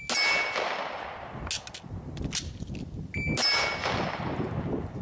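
A shot-timer beep, then two 9mm shots from a Glock 17-based PDW about three seconds apart, each followed by the ringing of a struck steel target. Between the shots come the clicks and clacks of an emergency reload: the empty magazine dropped and a fresh one seated.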